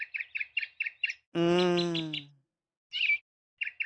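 A bird chirping in a fast, evenly spaced run of short high notes, about eight a second, that breaks off about one and a half seconds in and starts again near the end. In the gap comes a drawn-out voiced sound about a second long, slightly falling, and then a single short call.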